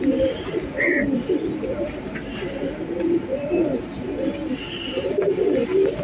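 Several domestic pigeons cooing over one another.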